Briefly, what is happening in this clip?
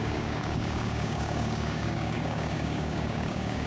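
Steady drone of light aircraft piston engines and propellers, with a pulsing low throb underneath.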